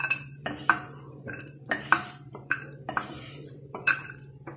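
Wooden spatula knocking and scraping in a nonstick kadai and against a steel bowl as fried cashews and raisins are scooped out. There are about a dozen short, irregular clatters, some with a brief metallic ring.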